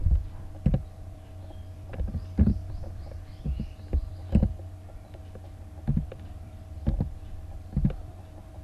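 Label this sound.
computer keyboard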